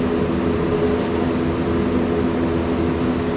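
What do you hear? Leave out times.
Steady machine hum holding a few low tones.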